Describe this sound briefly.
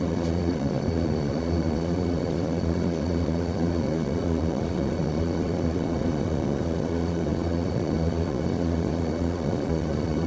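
Steady cabin noise inside an Embraer ERJ-145: the low roar of its rear-mounted Rolls-Royce AE 3007 turbofans, with several thin, steady high whine tones above it.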